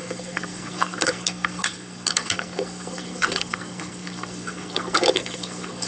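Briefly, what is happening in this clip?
Irregular small clicks and taps of Lego plastic pieces being handled and fitted back together on the toy garbage truck, over a steady low hum.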